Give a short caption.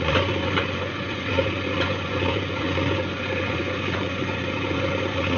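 JCB 3DX backhoe loader's diesel engine running steadily under load while the rear backhoe digs, with a few sharp knocks along the way.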